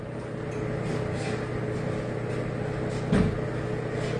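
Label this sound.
metal clink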